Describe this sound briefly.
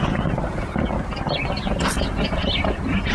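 Horse cantering on a sand arena, its hoofbeats coming as a run of dull, irregular thuds.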